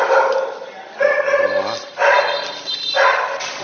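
A dog barking repeatedly: four loud barks, about one a second.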